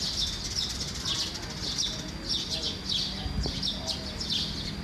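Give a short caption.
Birds chirping.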